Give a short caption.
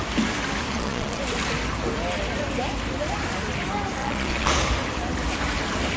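Wind on the microphone over the moving water of a hippo pool where hippos are swimming and submerging.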